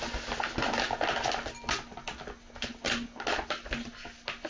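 Dry cereal flakes poured from a plastic bag into a glass bowl: quick, irregular ticks and patters of flakes hitting the glass, with the bag crinkling.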